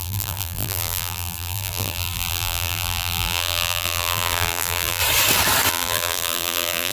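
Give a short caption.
RC off-road truck crawling through wet mud, grass and a shallow puddle: tyres squelching, with crackles of dry grass and twigs.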